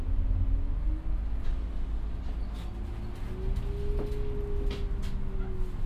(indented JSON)
{
  "title": "berlin, in the bus, approaching hbf exit",
  "date": "2009-05-25 10:24:00",
  "description": "soundmap d: social ambiences/ listen to the people - in & outdoor nearfield recordings",
  "latitude": "52.53",
  "longitude": "13.37",
  "altitude": "29",
  "timezone": "Europe/Berlin"
}